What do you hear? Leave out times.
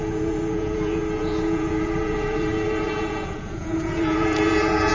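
CC 203 diesel-electric locomotive sounding a long multi-note horn as it approaches.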